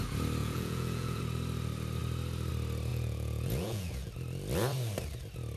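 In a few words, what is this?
motorcycle engine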